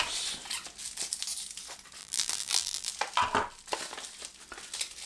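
Clear plastic wrapping around a tube of thermal paste crinkling as it is handled and pulled open, in irregular crackles with louder flurries about one second and three and a half seconds in.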